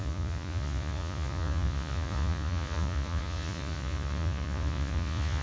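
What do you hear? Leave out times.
Steady low rumble of a vehicle's engine and tyres heard from inside the cab while driving on a rain-soaked highway, with a hiss of wet road spray over it.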